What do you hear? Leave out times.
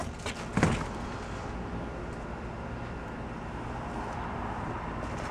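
Hands rummaging through clothing and belts in a plastic storage tote.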